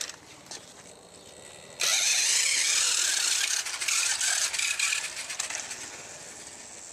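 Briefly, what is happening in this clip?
Toy RC monster truck's small electric motor and gears whirring as it drives off over pavement, powered by a repaired 6-volt battery pack.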